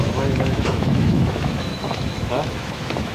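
Wind buffeting the microphone as a low, uneven rumble, with indistinct voices mixed in.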